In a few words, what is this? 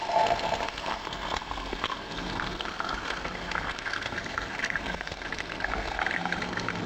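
pouring water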